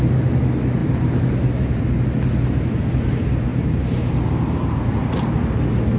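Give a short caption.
Steady low rumble of motor traffic and vehicle engines.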